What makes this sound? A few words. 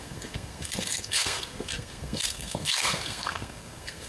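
plastic bag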